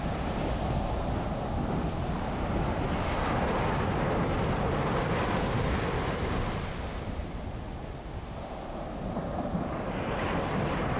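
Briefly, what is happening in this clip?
Ocean surf breaking on a beach.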